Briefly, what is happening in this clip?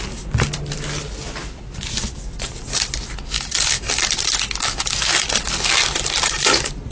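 Trading card pack wrappers crinkling and tearing as packs are ripped open, with cards rustling as they are handled and stacked. The rustle comes in irregular bursts throughout.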